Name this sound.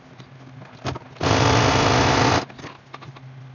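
sewing machine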